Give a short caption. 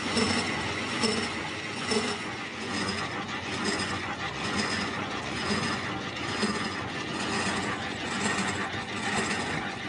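Large manual lathe running, turning a big spoked gear blank while a carbide-tipped boring bar cuts its bore: steady mechanical clatter.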